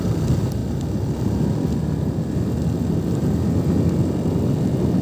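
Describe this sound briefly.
Motorcycle riding at steady speed, its engine running under loud wind noise on the microphone.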